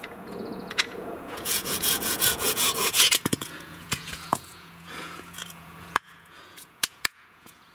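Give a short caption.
Hand saw cutting through a thin board of scrap lumber, in three runs of quick back-and-forth strokes with short pauses between.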